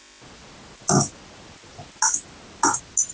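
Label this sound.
mouse click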